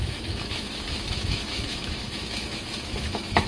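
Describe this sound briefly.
Fried rice sizzling in a nonstick frying pan while a wooden spatula stirs and scrapes through it, with frequent small irregular clicks of the spatula against the pan over a steady frying hiss.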